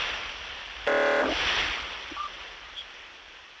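Outdoor ambient noise: a steady rushing sound like wind on the microphone that slowly fades, with one short horn-like honk about a second in.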